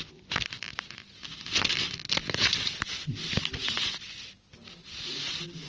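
A cat pawing at and bumping a smartphone held right up to it: an irregular run of scraping, crackling and knocking noises on the phone's microphone, with a softer rustling hiss near the end.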